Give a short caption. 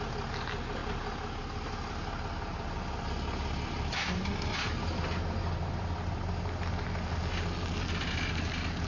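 Tow truck engine running steadily as the truck manoeuvres with a car lifted on its wheel lift and dollies.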